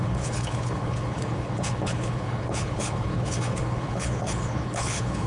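Felt-tip marker writing on paper: a string of short, separate scratching strokes as an equation's terms are written out, over a faint steady hum.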